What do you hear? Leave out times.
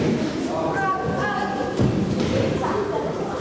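Many children's voices and calls echoing in a large gym hall, with scattered thuds of feet and bodies on the tatami mats as they strain and pull in pairs.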